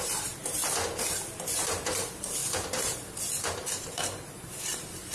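Wooden spatula scraping and stirring semolina as it roasts in ghee in a nonstick pan: a run of gritty scraping strokes, about two a second, growing fainter near the end.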